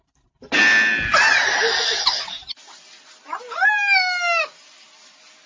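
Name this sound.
cat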